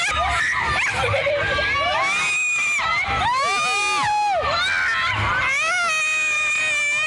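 Several women on an amusement park ride screaming and shrieking, with laughter mixed in: high-pitched, overlapping screams that rise and fall.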